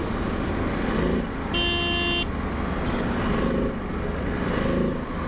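Ducati DesertX Rally's 937 cc L-twin engine running, with steady road and wind rumble. A vehicle horn honks once for about half a second, about two seconds in.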